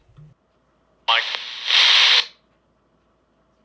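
Quansheng UV-K5 handheld radio receiving air band traffic through its speaker: about a second in, a short clipped fragment of a radio voice, then a half-second burst of loud static that cuts off suddenly.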